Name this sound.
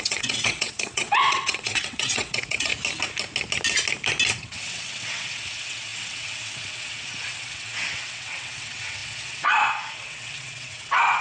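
cooking utensils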